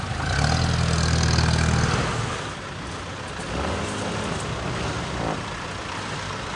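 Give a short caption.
Engines of a column of vintage US Army vehicles, jeeps and Dodge trucks, running as the convoy moves.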